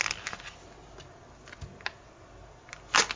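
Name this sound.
plastic mold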